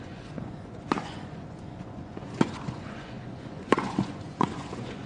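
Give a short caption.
Rally of tennis racket strokes.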